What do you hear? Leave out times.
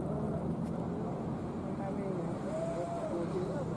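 A bus's diesel engine running steadily, under the indistinct talk of people standing nearby.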